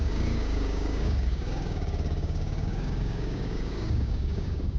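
Motorcycle engine running steadily as the bike rides slowly along, its pitch drifting a little with the throttle.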